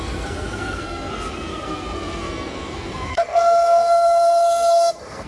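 Trains passing: a rumble with a slowly falling whine, then a loud, steady train horn blast starting about three seconds in, and a second, chord-like horn starting near the end.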